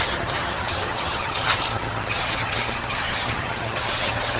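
SprayMax 2K aerosol can spraying black base coat, hissing in quick short bursts. A steady low hum runs underneath.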